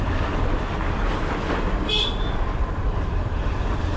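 Motorcycle on the move, a steady low rumble of engine and wind on the microphone, with a single short horn beep about two seconds in.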